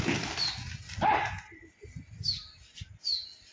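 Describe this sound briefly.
A flock of domestic pigeons taking off together.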